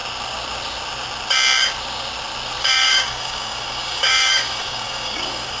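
Three short, identical data-tone bursts about a second and a half apart, over a steady radio static hiss, from a NOAA Weather Radio broadcast played through an AlertWorks EAR-10 weather radio. They are the EAS/SAME end-of-message code that closes the Required Weekly Test.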